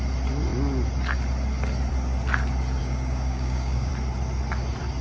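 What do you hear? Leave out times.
Steady low rumble and hiss from a big house fire burning.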